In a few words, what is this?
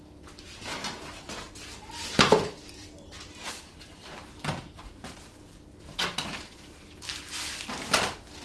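bread loaves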